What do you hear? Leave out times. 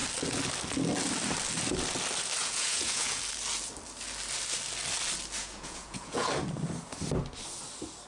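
Plastic shrink-wrap on a cardboard box being slit with a knife and peeled off, crinkling and crackling in irregular bursts. Later the cardboard box is handled and its top opened, with a few knocks on the table.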